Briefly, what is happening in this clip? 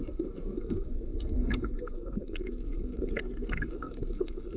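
Underwater sound picked up by a submerged camera: a steady muffled rumble of moving water with scattered small clicks.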